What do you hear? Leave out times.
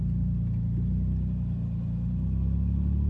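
Pickup truck engines, a Toyota Tacoma's and a Nissan Frontier's, running at low speed as the trucks crawl along a muddy off-road trail.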